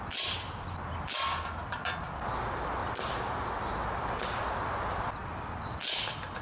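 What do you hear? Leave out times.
Pistol fired again and again.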